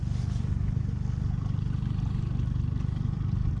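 Outboard motor running steadily, a low even drone with a fast regular pulse.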